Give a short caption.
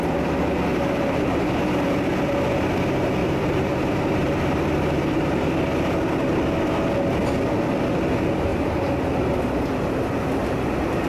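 Diesel railcar running steadily along the line, heard from inside the car as a continuous engine drone mixed with wheel and rolling noise.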